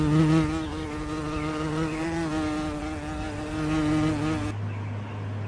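A flying insect buzzing close by in a steady drone that wavers slightly in pitch, then stops abruptly near the end.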